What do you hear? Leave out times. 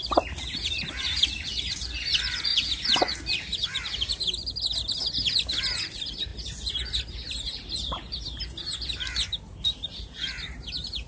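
Domestic chicks peeping constantly in rapid, high, falling cheeps, with a hen's lower clucks now and then.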